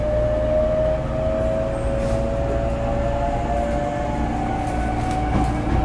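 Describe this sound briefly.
Hankyu 8300 series electric train running, with its Toyo GTO-VVVF inverter and traction motors whining in a pitch that rises as the train gathers speed.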